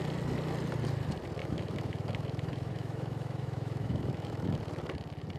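Motorcycle engine running while riding a rough dirt track, with scattered knocks and rattles from the ride; the sound stops abruptly at the end.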